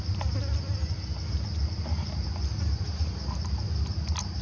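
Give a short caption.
Insects in the forest making a steady high-pitched drone, over a low rumble, with two sharp clicks.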